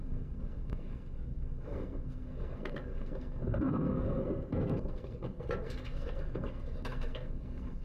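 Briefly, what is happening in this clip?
Objects handled on a desk: a pen and a card set down and moved about.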